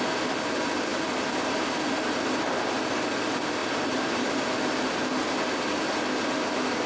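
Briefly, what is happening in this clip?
Mazak Integrex 200SY CNC turning centre running a program.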